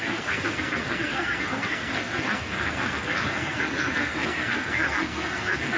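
A flock of birds calling, many short calls overlapping in a dense, irregular chatter.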